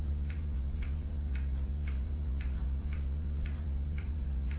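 Steady, even ticking, about two ticks a second, over a constant low electrical hum.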